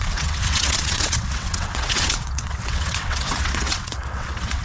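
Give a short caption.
Dry, thorny brush and branches crackling and scraping as a person pushes through a thicket on foot, in a string of short rustles.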